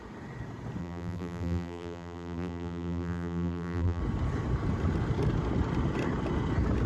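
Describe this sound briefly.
Wind buffeting a phone microphone while riding along a road.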